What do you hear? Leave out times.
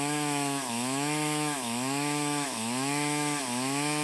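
Two-stroke chainsaw ripping lengthwise along the grain of a large squared log.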